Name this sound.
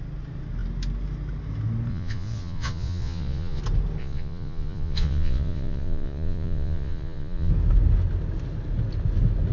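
car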